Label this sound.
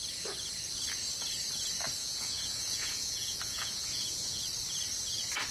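insects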